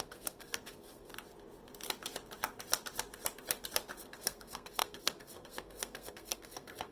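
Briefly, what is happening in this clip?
A deck of tarot cards being shuffled by hand, hand to hand: a rapid stream of soft card flicks and slaps.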